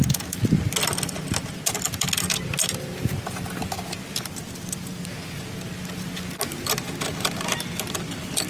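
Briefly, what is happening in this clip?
Scattered clicks, clinks and knocks of metal bracket hardware and a chrome trumpet air horn being handled and bolted onto a plastic truck grille.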